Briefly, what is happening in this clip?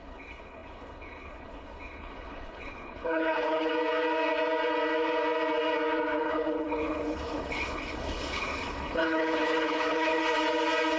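Diesel freight locomotive's air horn sounding the grade-crossing signal: two long blasts, a short one and a final long one, its pitch dropping as the locomotive passes close by. A bell dings steadily before the horn, and afterwards the diesel engine and the wheels rumble on, clicking over the rail joints.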